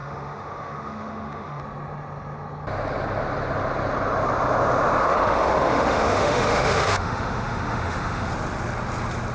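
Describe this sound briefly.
Outdoor traffic noise on wet, flooded streets: a steady hiss of passing vehicles that jumps abruptly in level several times.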